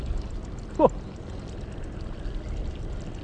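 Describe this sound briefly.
Water sloshing and splashing around a small boat over a steady low rumble.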